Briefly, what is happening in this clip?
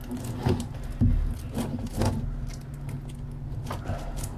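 Plastic shrink wrap being torn and peeled off a cardboard box, crinkling.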